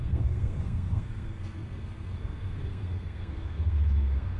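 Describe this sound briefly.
Iyo Railway streetcar running along street track, heard from inside the driver's cab.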